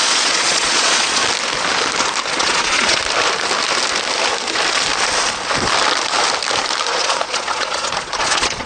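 Hickory wood pellets pouring from a plastic sack into a pellet smoker's hopper: a steady, dense rattling patter of pellets, with the plastic sack rustling as it is handled.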